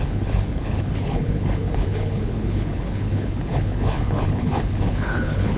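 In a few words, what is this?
drawing on paper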